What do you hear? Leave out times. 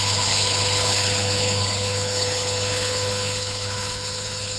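Blade 450X electric RC helicopter spooling up.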